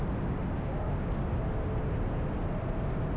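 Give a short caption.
Ferrari GTC4Lusso driving at a steady cruise: loud wind rush over the car-mounted microphone and tyre roar, with the V12 engine's note faint beneath.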